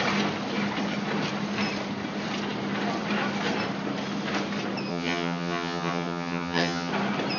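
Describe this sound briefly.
Jianxing 670B motorised stainless-steel retractable folding gate travelling on its caster wheels, its drive motor humming steadily under irregular rattles and clicks.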